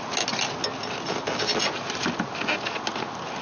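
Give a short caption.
Nylon cable ties clicking and rustling as they are threaded and pulled through their locks around a rubber air intake hose. The clicks come at an irregular pace, a few of them sharper than the rest.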